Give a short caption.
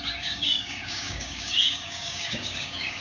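Budgerigars chirping and squeaking, with many short high calls going on all the while.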